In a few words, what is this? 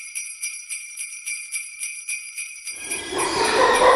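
sleigh bells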